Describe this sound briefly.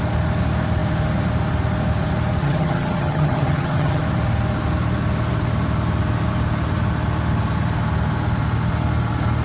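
Engine and propeller of a small single-engine airplane in cruise, heard inside the cabin: a loud, steady drone whose pitch holds constant.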